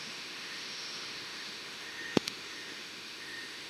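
Steady outdoor background noise with a faint high steady whine, broken by two sharp clicks in quick succession a little over two seconds in.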